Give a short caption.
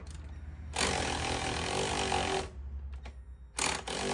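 Cordless ratchet running in bursts as it spins suspension bolts loose.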